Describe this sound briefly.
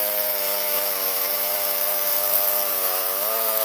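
Two-stroke chainsaw running at high revs while ripping a log lengthwise into slabs, its pitch dipping and recovering as it works through the cut.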